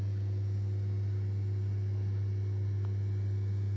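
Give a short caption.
A steady low hum with several fainter, evenly spaced higher tones above it, even in level throughout.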